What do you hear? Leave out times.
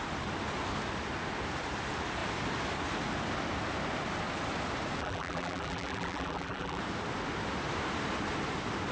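Heavy rain falling on corrugated tin roofs in a strong windstorm: a steady, dense hiss.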